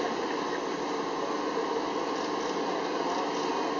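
Steady engine hum with no sudden events.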